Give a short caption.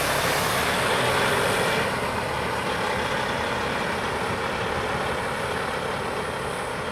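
Peterbilt semi truck's diesel engine running.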